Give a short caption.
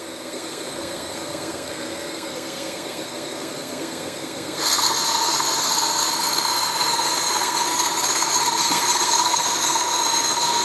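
CNC lathe turning a workpiece, the tool cutting with a steady whine and scraping.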